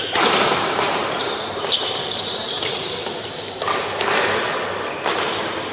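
Badminton rally: rackets striking the shuttlecock in a run of about eight sharp hits, roughly one every half second to second, each echoing in a large hall. Short high squeaks from court shoes on the floor come in between the hits.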